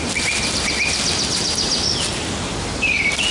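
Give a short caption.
Forest ambience.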